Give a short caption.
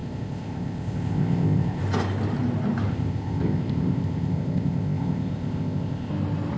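Tracked hydraulic excavator's diesel engine running steadily, with a few sharp clanks and scrapes as the bucket digs into dirt and rubble.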